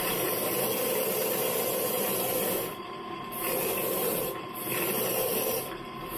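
Bench drill press running with a wire cup brush in the chuck, a steady hum under it, while an old bolt held in locking pliers is pressed against the spinning brush to scrub it clean. The scratchy hiss of wire on metal breaks off briefly three times as the bolt is lifted away and turned.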